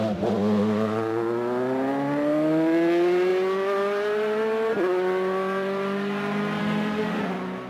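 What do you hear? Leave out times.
Three engine recordings in turn. First a race car accelerates hard through the gears.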